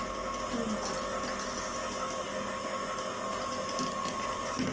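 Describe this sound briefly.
Ice cream maker running with a steady motor hum, getting ready while it waits for the mix.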